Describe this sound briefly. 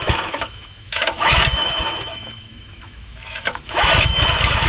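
Small single-cylinder engine of a Generac 2700 PSI pressure washer being pull-started. The recoil starter cranks it in several short pulls.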